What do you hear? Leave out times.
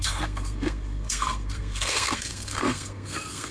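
Close-up crunching of freezer frost and ice being chewed.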